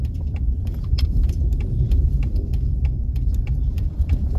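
Minivan driving, heard from inside the cabin: a steady low rumble of engine and road, with frequent small irregular clicks and rattles over it.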